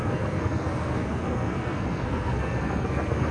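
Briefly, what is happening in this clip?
A steady low rumble of background noise, even in level throughout, with no distinct events.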